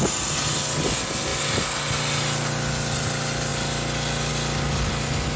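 Gas-engine pressure washer running steadily, its small engine humming under the hiss of the high-pressure water spray blasting grime off a steel truck chassis.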